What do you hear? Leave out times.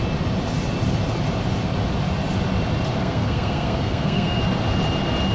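Electric Special Rapid Service train running, heard from inside a car: a steady rumble of wheels on rail with a thin high whine that slowly rises in pitch, slightly louder as the train gathers speed.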